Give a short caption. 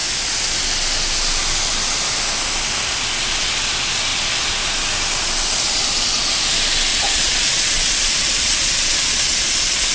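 Pork chops sizzling on the ridged grate of a round electric indoor grill.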